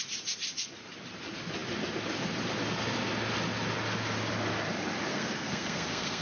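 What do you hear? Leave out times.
Steam locomotive hauling a passenger train past at speed.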